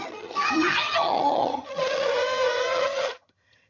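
A woman's voice, a puppeteer speaking for a character: a strained, exaggerated exclamation, then one long high cry with a wavering pitch that ends abruptly about three and a half seconds in.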